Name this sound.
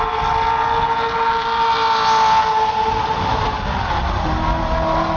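car engine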